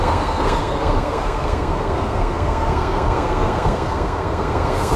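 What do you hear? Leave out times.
New York City subway train running: a dense, steady rumble of wheels on rail.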